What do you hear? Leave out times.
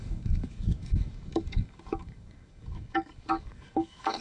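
Scattered light taps, clicks and knocks from handling a white PVC pipe and a wooden block.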